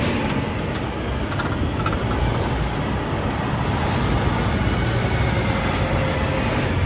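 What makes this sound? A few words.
truck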